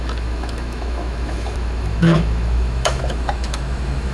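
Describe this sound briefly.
Handling of a scale model Scania truck.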